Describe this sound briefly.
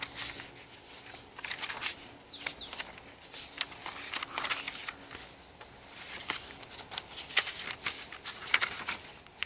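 Pages of a handmade junk journal made of old book paper, card and fabric being turned by hand: repeated paper rustles and soft flaps in clusters.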